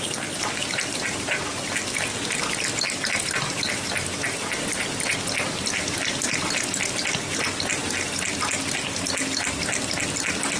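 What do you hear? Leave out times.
A cat lapping water from a bucket.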